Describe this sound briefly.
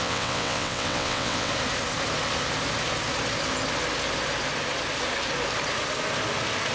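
A diesel engine running steadily at a low, even speed, with a constant hiss over it.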